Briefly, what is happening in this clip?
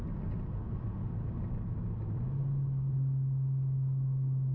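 Turbocharged four-cylinder engine and exhaust of a tuned Volkswagen Golf GTI pulling on the road, its low drone steady for stretches and swelling with throttle changes.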